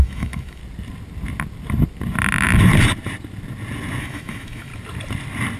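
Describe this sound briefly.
Water sloshing and paddle strokes around a stand-up paddleboard.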